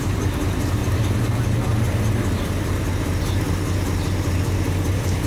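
Engine of a classic Mopar convertible running steadily and low-pitched as the car rolls slowly past at low speed.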